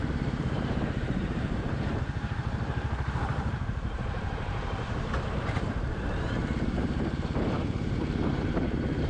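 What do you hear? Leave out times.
Royal Enfield Classic 350's single-cylinder engine idling with an even beat.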